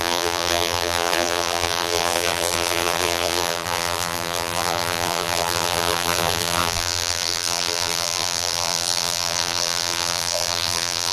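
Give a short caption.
Shallow river water rushing over rocks, a steady wash with no tune or rhythm. The sound changes abruptly a few times where the level steps up or down.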